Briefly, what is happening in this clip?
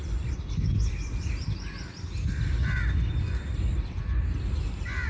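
Birds calling.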